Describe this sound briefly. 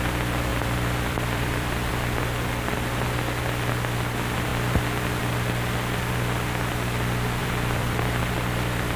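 Steady hiss and low mains hum from the soundtrack of an old film transfer, with a few faint clicks.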